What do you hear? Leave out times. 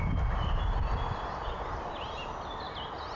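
Birds chirping and singing over a steady outdoor hiss.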